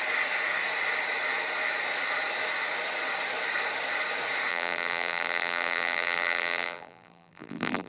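Electric hot-air blower running steadily as it heats the edge of an iPhone to soften the adhesive under the digitizer glass, then switched off suddenly about six and a half seconds in. A few light handling clicks follow near the end.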